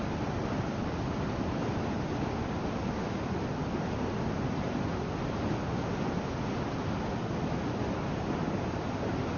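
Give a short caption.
Steady rushing of a small waterfall and mountain stream pouring over boulders, an even, unbroken water noise.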